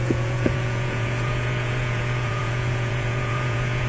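Low steady electrical hum under faint hiss, with two faint clicks under a second in.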